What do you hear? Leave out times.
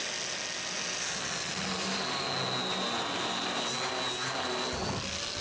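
Angle grinder starting up and grinding out spot welds in steel body metal on a Bronco cowl.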